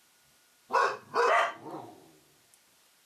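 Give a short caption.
A dog barking: about nine short, sharp barks with uneven gaps, several coming in quick pairs.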